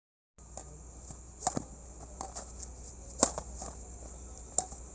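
Badminton rackets striking a shuttlecock during a rally: several short, sharp hits a second or so apart, the loudest about three and a half seconds in.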